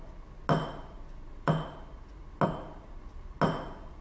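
Glass cup lid tapped on a desk four times, about once a second, each a sharp knock with a short glassy ring.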